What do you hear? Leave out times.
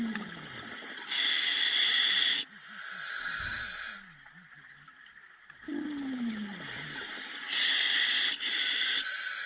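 Scuba diver breathing through a regulator.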